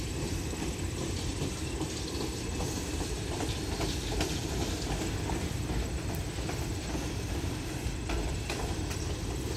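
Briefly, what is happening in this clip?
Loaded Norfolk Southern coal hopper cars rolling past: a steady rolling noise of steel wheels on rail, strongest in the low end, with a constant stream of small wheel clicks.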